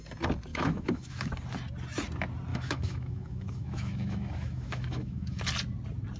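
Handling noise inside a parked car: the phone is jostled and rubbed against seats and surfaces, giving scrapes and a few sharp knocks, loudest about half a second in. A low steady hum runs underneath through the middle of the clip.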